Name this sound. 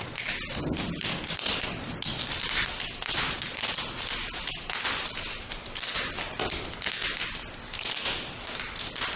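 knocks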